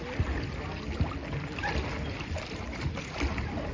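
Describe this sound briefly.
Water splashing and churning alongside a pedal-driven paddle boat as it is paddled along the river, with a steady low rumble and a few light knocks.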